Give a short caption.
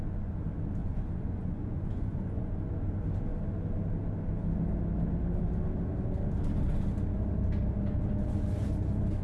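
A 2003 Hino Blue Ribbon City KL-HU2PREA diesel city bus running, heard from inside the cabin.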